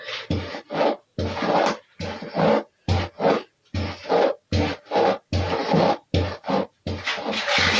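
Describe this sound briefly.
Comb strokes through long wet hair.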